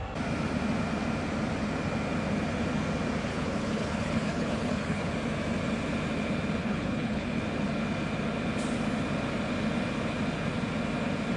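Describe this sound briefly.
Truck-mounted well-drilling rigs and heavy diesel site machinery running: a loud, continuous mechanical drone with a few steady whining tones.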